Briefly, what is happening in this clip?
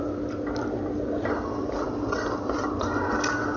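Eating by hand from steel plates: chewing, with fingers mixing rice and curry and scattered light clicks and scrapes on the metal plates.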